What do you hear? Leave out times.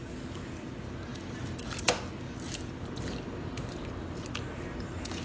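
Metal tongs quietly working vegetables into a stainless steel pot of pot roast.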